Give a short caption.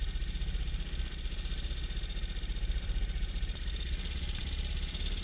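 BSA C15 Star 250 cc single-cylinder four-stroke motorcycle engine running steadily at low road speed, with wind rumbling on the microphone.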